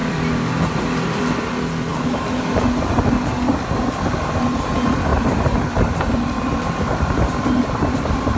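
Speedboat at speed on twin Yamaha 250 outboard engines: a steady engine drone that, about two seconds in, fades under a rough rush of water and wind buffeting the microphone.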